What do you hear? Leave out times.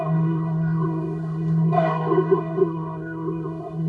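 Church bell tolling.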